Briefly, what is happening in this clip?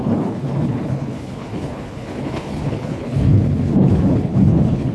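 Thunder rolling through steady rain.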